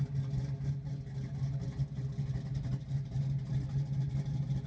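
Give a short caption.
A 1971 Chevrolet Camaro SS's V8 engine idling steadily, with no revving.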